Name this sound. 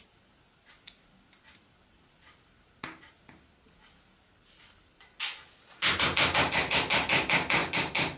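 file and belt grinder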